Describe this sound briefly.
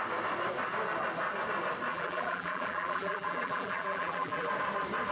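7mm-scale model trains running on metal track: a steady rattle of wheels over the rails with many small clicks, under a motor hum.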